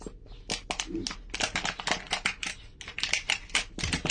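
Scissors cutting through a thin plastic PET bottle: a quick, irregular run of sharp snips and crackles as the blades chew through the plastic.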